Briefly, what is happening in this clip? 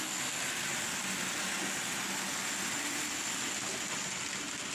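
Model trains running on the layout: a steady rush of small wheels rolling on the rails with a thin high motor whine.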